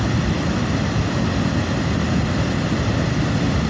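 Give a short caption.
Water pouring over a weir: a steady, unbroken rushing sound.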